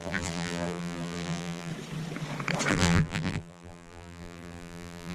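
Wind blowing across the microphone over water washing against a rocky shore, with a louder rush about two and a half to three and a half seconds in that then drops away.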